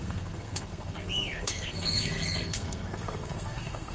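Small birds chirping several times, with three sharp pops from a wood fire burning under a boiling wok, over a low steady rumble.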